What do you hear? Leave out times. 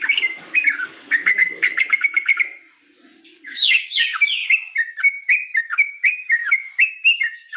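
Yellow-vented bulbul singing a fast, unbroken run of short chirping notes.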